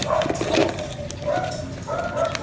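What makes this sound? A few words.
bicycle chain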